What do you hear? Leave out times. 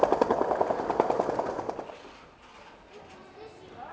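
Skateboard wheels rolling over rough street pavement.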